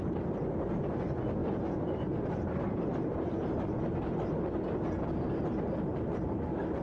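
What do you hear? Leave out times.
A train running on rails: a steady rumble with a faint steady hum and many small wheel clicks.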